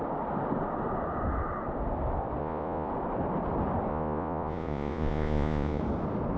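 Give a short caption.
Whitewater rapids of a river in flood rushing steadily around a kayak, heard from the boat, with wind buffeting the microphone.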